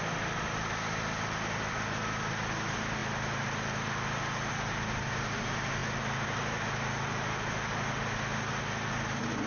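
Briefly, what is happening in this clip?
Steady low hum with an even hiss over it, the background noise of a large hall.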